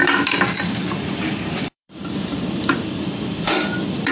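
Hand hammer striking a tool held across a red-hot steel bar on a steel-plate anvil: several sharp metallic blows, the loudest ringing a little, about three-quarters of the way through. The sound cuts out completely for a moment about two seconds in.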